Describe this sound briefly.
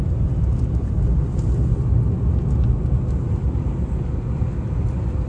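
Steady low rumble of a car driving along at road speed, heard from inside the cabin: engine and tyre noise.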